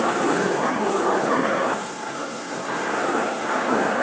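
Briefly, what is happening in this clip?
Oxy-fuel gas welding torch flame hissing steadily while welding seams in aluminium body panels.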